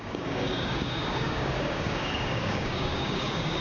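A steady, even rushing noise with no words in it. It rises in level just after the start, then holds steady, with a faint thin whistle-like tone above it.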